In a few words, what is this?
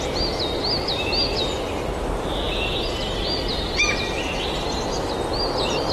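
songbird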